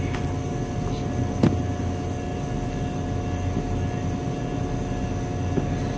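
Steady background hum with a few held tones, and a few sharp clicks from the camera being handled and moved; the sharpest click comes a little under one and a half seconds in.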